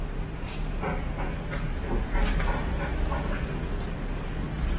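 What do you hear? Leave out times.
Banana leaf rustling and crinkling as it is handled for wrapping, with scattered soft scrapes and crackles over a low steady hum.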